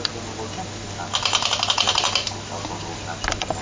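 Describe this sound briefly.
Aperture ring of a Hoya HMC 70-150 mm f/3.8 zoom lens being turned through its click stops.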